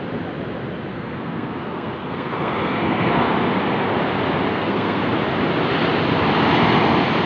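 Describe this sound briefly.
Ocean waves breaking on a sandy beach.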